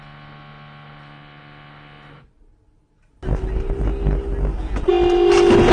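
A steady low hum, then a short break. Then loud traffic noise with a car horn sounding twice, and a loud collision crash about five and a half seconds in as a car strikes the dashcam car.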